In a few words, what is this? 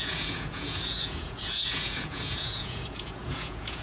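knife sharpening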